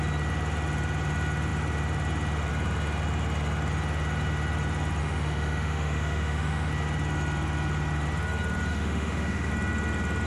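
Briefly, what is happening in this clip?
Ursus tractor's diesel engine running steadily under load while cultivating a field, with a thin steady whine above the engine drone.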